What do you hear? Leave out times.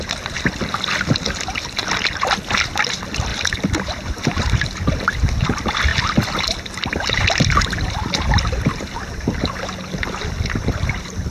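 Water lapping and splashing against the inflatable hull of a Hobie Mirage i12S pedal kayak as it moves through the water, in short irregular splashes.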